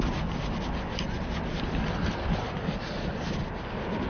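Wind buffeting an action-camera microphone over a steady low outdoor rumble, with a faint click about a second in.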